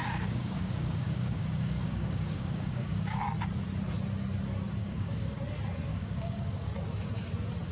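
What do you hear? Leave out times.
Steady high-pitched insect drone.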